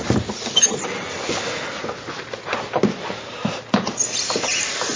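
An old wooden door being unlatched and pulled open, with a few scattered knocks and rattles about a second apart as someone steps through.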